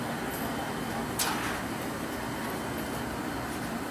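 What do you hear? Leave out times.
Steady noise of a glassblowing furnace's gas burner and combustion blower running.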